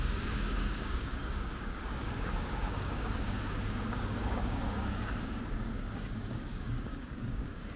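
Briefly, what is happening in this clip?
City street traffic: cars driving past.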